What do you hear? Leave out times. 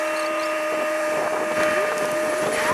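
Bobcat E26 mini excavator running with a steady high-pitched whine.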